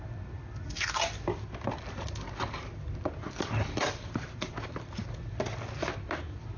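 Cardboard box and roll of masking tape being handled: a string of short crunching clicks and rustles, with one longer scraping sound about a second in.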